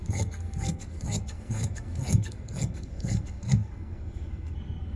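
Tailor's scissors cutting through two layers of suit fabric together, a rasping snip about three times a second that stops about four seconds in.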